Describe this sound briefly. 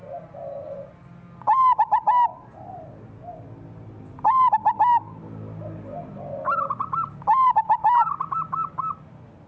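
Zebra dove (perkutut) cooing.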